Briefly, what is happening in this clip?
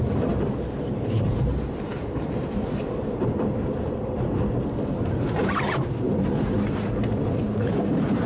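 Running noise of a JR Hokkaido limited express Lilac train heard from inside the passenger car.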